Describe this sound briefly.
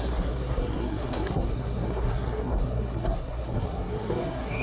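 Steady low rumble inside a Shonan Monorail 5000 series suspended monorail car, with a few short knocks.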